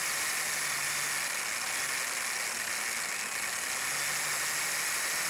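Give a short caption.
Electric motor being spun up as a test generator: after a couple of clicks it starts abruptly and runs with a loud whir and a steady hum.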